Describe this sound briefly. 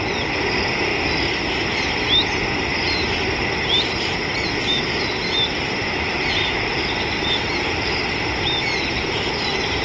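Small birds chirping and twittering in many short, quick calls, over a steady outdoor hiss with a high insect-like drone.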